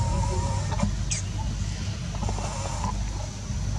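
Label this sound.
baby monkey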